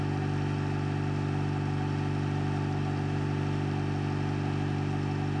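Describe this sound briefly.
Caterpillar E70B excavator's diesel engine running steadily as it works its hydraulics to lift and swing a load.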